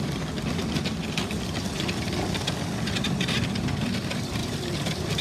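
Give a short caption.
Motorised Lego train running on plastic track: a steady low rumble with frequent light clicks.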